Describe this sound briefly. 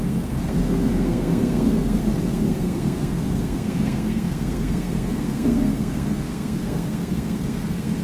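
Steady low background rumble with a faint hiss, unchanging throughout.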